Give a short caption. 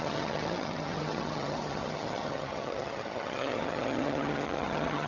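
Road traffic.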